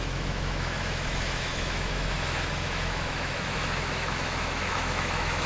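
HGV diesel engine running steadily, heard from inside the cab as the lorry moves off slowly in drive.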